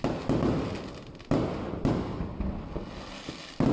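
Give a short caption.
Aerial fireworks bursting overhead: rapid sharp bangs and crackling that come in flurries, with a few brief lulls between.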